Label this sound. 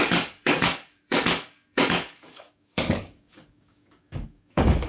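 staple gun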